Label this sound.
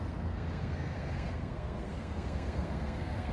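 road traffic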